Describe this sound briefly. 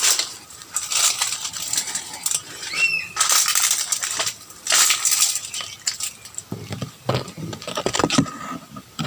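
A few short bird chirps over a quiet background.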